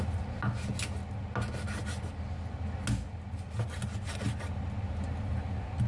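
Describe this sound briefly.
A somewhat blunt kitchen cleaver chopping raw chicken on a wooden cutting board.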